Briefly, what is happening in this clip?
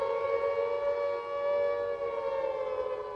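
Carter civil defence siren wailing with two notes sounding together. It winds up from low pitch, holds and slowly sags.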